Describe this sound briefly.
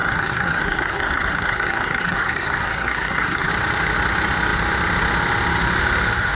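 Rental go-kart engine running under throttle, heard from on board the kart.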